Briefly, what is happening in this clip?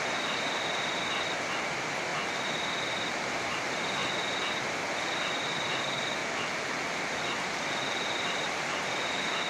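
Heavy rain falling steadily, a constant dense hiss.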